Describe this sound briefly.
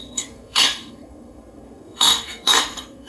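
A metal spoon clinking against a small white bowl as beaten egg is scraped out of it.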